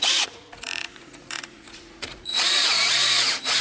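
DeWalt cordless drill driving threaded fixing bolts into a plywood wall board. It runs in short bursts, then in one longer run of about a second near the end, the motor pitch rising and falling as the bolt winds in.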